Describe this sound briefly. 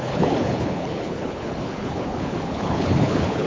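Ocean surf.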